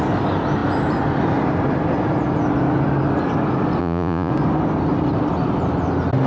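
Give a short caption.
Road traffic noise with vehicle engines running.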